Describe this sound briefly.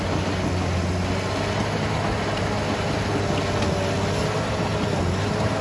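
Caterpillar D5G LGP crawler dozer's six-cylinder turbodiesel running under load as the blade pushes dirt, with a wavering whine over the engine note.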